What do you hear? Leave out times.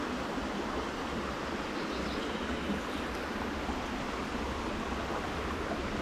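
Steady rush of flowing stream water.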